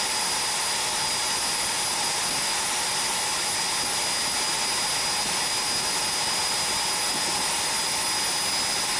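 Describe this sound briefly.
Pratt & Whitney PT6A-112 turboprop engine running up just after start, heard close up from inside the nacelle.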